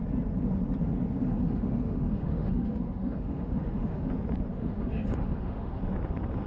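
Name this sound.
wind noise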